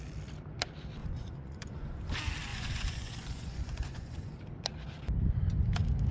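Baitcasting fishing reel being worked: a whirring hiss of spool and line lasting about two seconds, with a few sharp clicks. About five seconds in, a low rumble comes in suddenly and stays.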